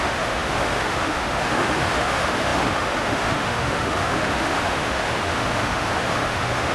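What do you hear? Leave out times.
Muddy floodwater rushing steadily, a continuous noise of fast-moving water.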